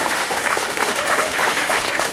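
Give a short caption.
An audience applauding.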